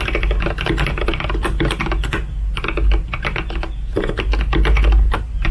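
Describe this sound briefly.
Continuous fast typing on a GK61xs 60% mechanical keyboard in a wooden case, fitted with Gateron Milky Yellow linear switches and Ducky SA-profile ABS keycaps: a dense stream of keystroke clacks with a few brief pauses.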